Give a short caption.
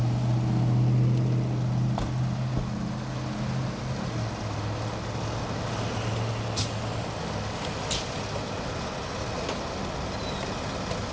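Low, steady hum of a fire engine's diesel idling with road traffic behind it.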